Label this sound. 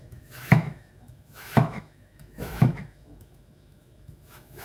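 knife chopping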